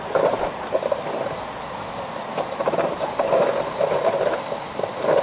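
Irregular rustling and crackling over a steady hiss, with a few light clicks: handling noise picked up by a hidden camera's microphone.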